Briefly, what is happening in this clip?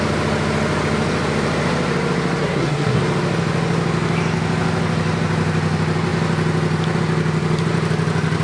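A 2015 Yamaha FZ-07's 689 cc parallel-twin engine, fitted with an aftermarket exhaust, is started on its electric starter.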